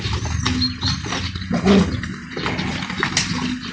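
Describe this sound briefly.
Footsteps and cattle hooves crunching on a gravel lane as a small herd is driven along, with small birds chirping in short high calls.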